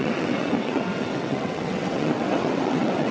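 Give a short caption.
A Rhätische Bahn Ge 4/4 II electric locomotive and its train of coaches rolling past on departure.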